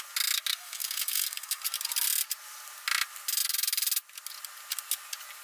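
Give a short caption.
Clusters of sharp metallic clicks and taps as the purple SLR angle-kit lower control arm is knocked and worked free with a hammer.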